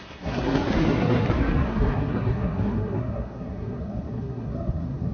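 A thunderclap that starts suddenly with crackling and rolls into a long low rumble, slowly easing, over a steady hiss of rain.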